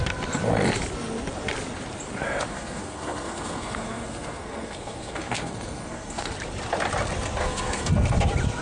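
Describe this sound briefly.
Caged quail chirping and calling, with scattered thumps and knocks through the stretch.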